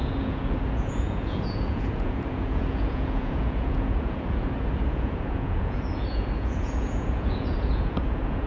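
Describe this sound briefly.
Small birds chirping now and then over a steady low rumble with a faint hum.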